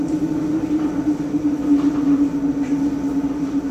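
A steady low hum, with faint scrapes of a spoon stirring rice in a metal saucepan.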